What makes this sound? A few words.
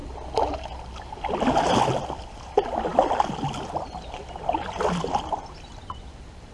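kayak paddle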